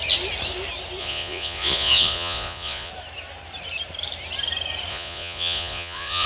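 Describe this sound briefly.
Several birds chirping and calling in short spells.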